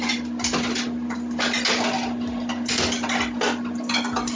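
Dishes and metal utensils clattering, a string of irregular clinks and knocks, over a steady hum.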